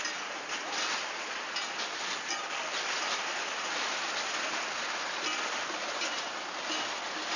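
Long strings of tin cans dragged over an asphalt road: a dense, continuous clattering and scraping rattle of metal on tarmac.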